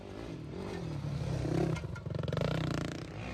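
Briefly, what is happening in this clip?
ATV engines revving hard as quads pass one after another on a dirt trail, each pass swelling and fading, about half a dozen in all.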